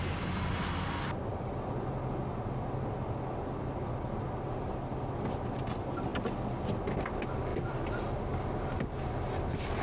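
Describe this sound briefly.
Wind and a wheel loader's diesel engine running, with a strong low rumble.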